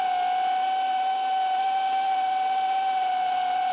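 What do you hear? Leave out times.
FPV freestyle quadcopter's brushless motors (iFlight Xing 2206) spinning Ethix S3 propellers, giving a steady high whine at an even throttle.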